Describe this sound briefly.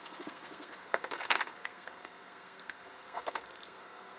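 Kitchen knife cutting eggplant on a mango-wood cutting board.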